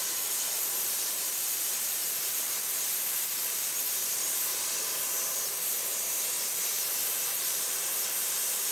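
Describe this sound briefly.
Jet airliner engines running: a steady, loud rush of noise with a thin, high whine on top.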